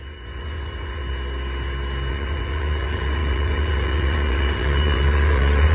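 Vibratory stress relief exciter, an eccentric-weight vibrator motor clamped to a welded steel frame, running up under the HB3000+ controller's automatic run: a low steady hum with faint thin high tones, growing steadily louder from about half a second in.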